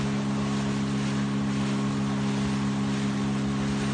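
Outboard motor of a small inflatable boat running at steady cruising speed, a constant drone, under a steady rush of wind and water.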